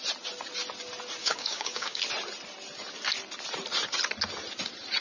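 Puppies suckling at their mother: faint, irregular small smacks and clicks.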